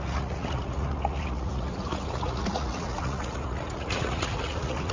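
Shallow water splashing and sloshing as a small dog wades through it across wooden boards, a steady wash with small scattered splashes.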